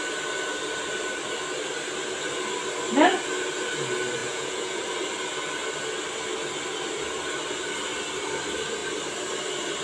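Handheld hair dryer blowing steadily on short hair, a constant rush of air with a steady motor whine.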